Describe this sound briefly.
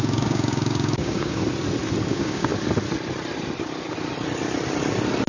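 Small motorcycle engines running as the bikes ride along a dirt track, a steady engine drone.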